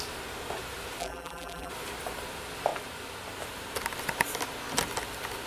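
Steady low room hum. From about halfway through come scattered light knocks and clicks as a hand-held camera is picked up and worked off its tripod, ending in a sharp click near the end.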